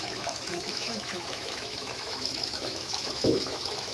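Steady noise of water in a filled bathtub, with one dull thump about three and a half seconds in.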